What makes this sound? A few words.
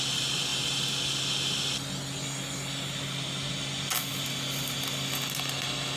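TIG welder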